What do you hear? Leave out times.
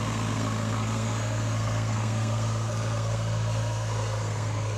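JCB 3DX backhoe loader's diesel engine running steadily while its front loader bucket pushes and spreads soil.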